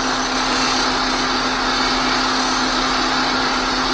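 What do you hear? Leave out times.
Bench grinder running with a steel plane iron held against its grinding wheel: a steady motor hum under an even hiss of the edge being ground, as the blackened flat on the damaged edge is ground down and sparks come off the top.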